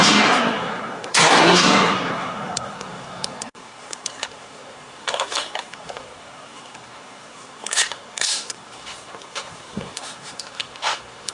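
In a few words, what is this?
rifle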